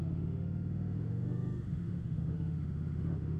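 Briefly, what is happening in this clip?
Harley-Davidson Street Rod's 750 cc V-twin engine running under way, picked up by the rider's chest-mounted camera.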